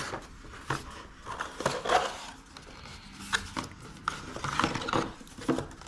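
Cardboard box being opened and a coiled power cable taken out: irregular rustling, scraping and soft knocks of cardboard and cable being handled, with a sharper knock near the end.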